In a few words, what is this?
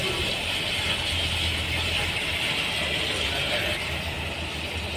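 pouring liquid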